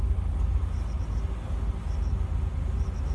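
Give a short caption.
Steady low rumble aboard a small fishing boat at sea.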